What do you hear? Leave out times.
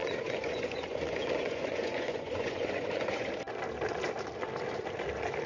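Steady, rapid mechanical rattling rumble as a convoy of plastic toy trucks moves along dirt ground.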